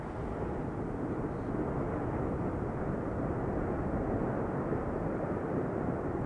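Erupting lava fountain giving a steady, deep rumble with no distinct bursts.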